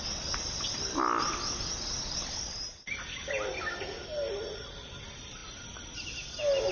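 Frogs croaking, a few short separate calls, over a faint high insect trill.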